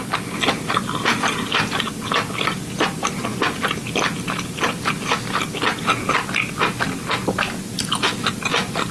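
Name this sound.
chewing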